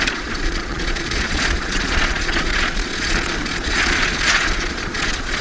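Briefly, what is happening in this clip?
Land yacht running fast on hard sand: a steady rush of wind over the microphone mixed with the wheels rolling and rattling over the sand, swelling and fading.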